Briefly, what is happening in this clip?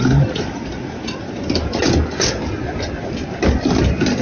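Miniature railway carriages rolling past, their wheels clicking and knocking over the rail joints in irregular knocks, some in quick pairs, over a low rumble.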